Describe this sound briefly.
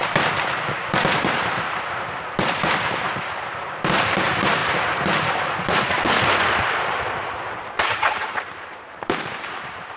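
Daytime aerial fireworks display: dozens of sharp bangs from shells bursting overhead in quick, irregular succession, each trailing off in echo.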